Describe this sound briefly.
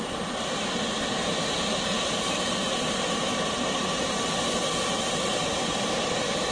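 Boeing 777 freighter's jet engines running at taxi power as it rolls closer.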